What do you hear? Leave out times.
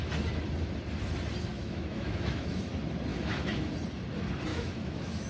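Covered grain hopper cars of a freight train rolling past at a road crossing: a steady rumble with wheels clacking.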